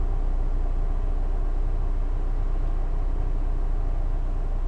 Soundscapes > Other
Car Volvo XC40 Int Start Run Stop Zoom H1n
Car, Int, Start, Run, Volvo, Stop, XC40